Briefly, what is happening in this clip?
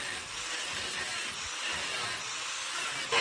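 Electric jigsaw cutting through the steel lid of a metal drum.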